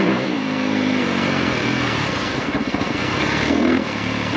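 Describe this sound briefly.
2023 Honda CRF250R's single-cylinder four-stroke engine revving up under throttle.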